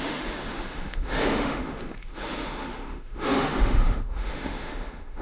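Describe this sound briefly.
A person breathing hard close to the microphone.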